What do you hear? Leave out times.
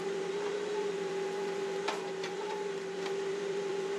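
Hitachi Zaxis 200-5G excavator's diesel engine and hydraulic pump running steadily under working load, heard from the operator's cab.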